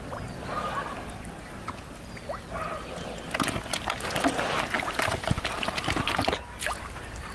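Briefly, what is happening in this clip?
Pond water splashing and gurgling as a hooked fish is pulled up to the surface on a rod and line.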